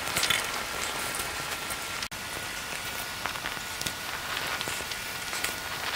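Wet firewood burning in a Solo Stove, giving a faint hiss with scattered small pops as the water steams out of the wood.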